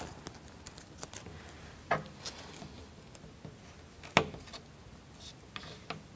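Light clicks and taps of small plywood model-kit parts and a pencil being handled on a cutting mat, with sharper clicks about two and four seconds in.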